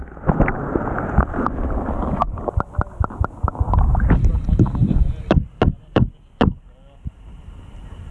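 Water rumbling and sloshing against a camera held underwater, muffled, with knocks and bumps from handling. Four sharp clicks come about five and a half seconds in. The sound then drops away as the camera comes up out of the water.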